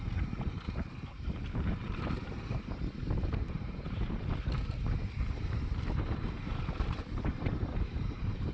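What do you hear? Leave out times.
Wind buffeting the action camera's microphone while a mountain bike rides down a dirt trail, with steady tyre rumble and frequent knocks and clatters from the bike over bumps.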